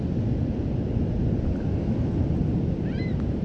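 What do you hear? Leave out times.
Steady wind rumbling on the microphone at a lakeshore.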